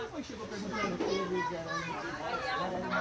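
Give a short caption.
Lively chatter of several men's voices overlapping one another in a group conversation.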